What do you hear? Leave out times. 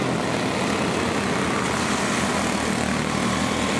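Several quarter midget race cars' small single-cylinder engines buzzing together in a steady, continuous drone as they lap a dirt oval.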